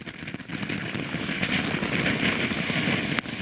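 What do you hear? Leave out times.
Nico 'Vier Elemente' ground fountain burning.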